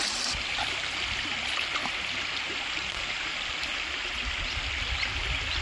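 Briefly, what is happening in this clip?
A shallow stream running and trickling, with a few light knocks.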